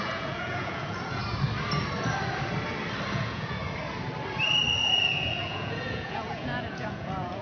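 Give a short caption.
Basketball bouncing on a hardwood gym floor as players dribble, echoing in the gym.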